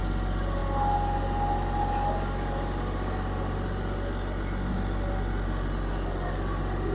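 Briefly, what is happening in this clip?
Kioti CK4020 compact tractor's diesel engine running steadily as the tractor drives up with a railroad tie on its pallet forks.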